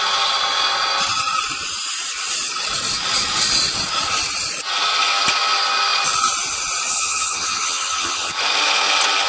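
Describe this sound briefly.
Small bench bandsaw with a wood-cutting blade running and cutting 4 mm aluminium plate. The steady machine sound shifts in tone several times as the plate is fed and turned.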